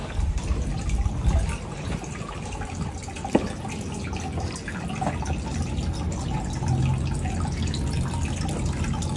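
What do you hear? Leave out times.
Water trickling and dripping steadily, with fine drips over a continuous running-water hiss.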